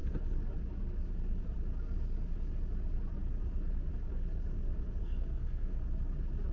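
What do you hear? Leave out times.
Steady low rumble of a car driving on city streets: engine and tyre noise at an even level.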